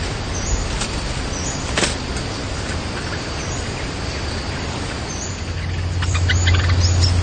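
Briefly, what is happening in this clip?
Forest ambience.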